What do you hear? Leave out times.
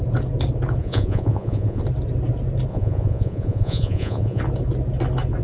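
Close-miked chewing of karaage, Japanese fried chicken dressed with mentaiko mayonnaise, with many small crisp crunches and wet mouth clicks, over a steady low hum.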